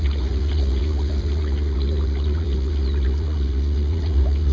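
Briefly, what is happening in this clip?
A boat motor runs with a steady low hum while the boat moves slowly. Faint scattered ticks sit above it.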